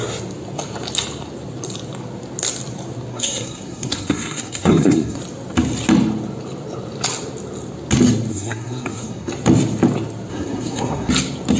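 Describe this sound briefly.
A person eating rice by hand at close range, chewing with wet lip smacks and mouth clicks at irregular intervals.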